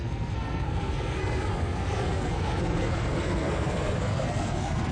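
Airplane engine rush passing by, a dense noise that swells to a peak through the middle and begins to fade near the end.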